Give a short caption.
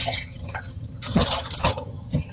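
Clear plastic bag crinkling and rustling as hands handle it and pull it open, with a few small clicks.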